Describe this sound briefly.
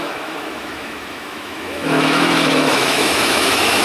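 Classic rally cars, Volvo saloons among them, passing one at a time at speed on a gravel stage: engines revving hard with pitch rising through the gears, over the hiss of tyres on gravel. There are three passes, split by two sudden cuts.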